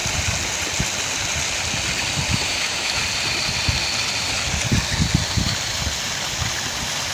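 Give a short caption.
Plastic micro sprinklers spraying water with a steady hiss, droplets pattering on the wet soil and leaves.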